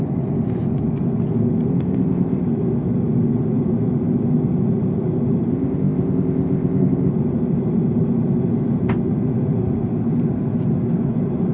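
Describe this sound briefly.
Boeing 737-500 cabin noise during the takeoff roll: the CFM56-3 turbofan engines at takeoff power make a steady, loud low noise that holds level throughout. A few faint sharp clicks of cabin rattle sound over it.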